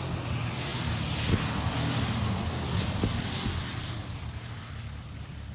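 Modified pulling tractor's engine running at full power as it drags the weight-transfer sled down the track, a loud, steady noise with a strong hiss that fades from about four seconds in as the tractor gets farther away.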